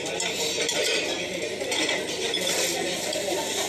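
Cutlery clinking and scraping against dishes while eating: a few sharp clinks in the first second, then lighter scrapes, over steady dining-room noise.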